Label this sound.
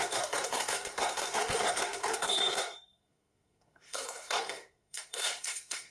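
typewriter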